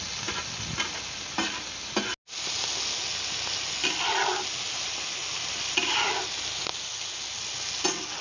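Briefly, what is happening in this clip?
Chicken pieces sizzling on a large tawa with a steady hiss, while a metal spatula scrapes and clanks against the pan again and again as they are stirred.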